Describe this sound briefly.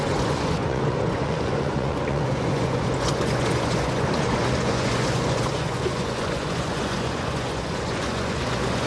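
Low, steady engine drone of passing ships over the rush of water and wind.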